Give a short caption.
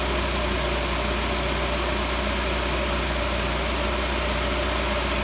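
Engine idling on a Weber 32/36 DGV-type two-barrel carburetor while the idle mixture screw is turned leaner.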